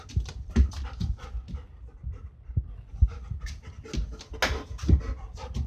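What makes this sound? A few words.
dog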